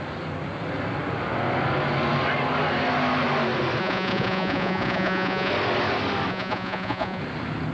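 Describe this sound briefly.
Dirt-track stock cars' engines running on the track together: a steady drone whose pitch slowly rises and falls as the cars circle.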